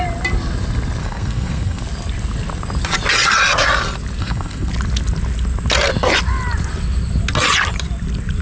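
Long metal ladle stirring thick gravy in a large metal pot: the liquid sloshes and scrapes in four short bursts, the longest and loudest about three seconds in.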